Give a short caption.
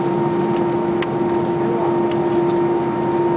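Airbus A319's jet engines at taxi idle, heard inside the cabin: a steady drone with a constant humming tone.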